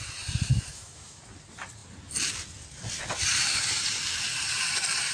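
Steel blade of a restored J&R Forgan ripping tine striking and dragging through loose garden soil: a dull thud about half a second in, a sharper strike, then a steady scraping hiss for the last few seconds.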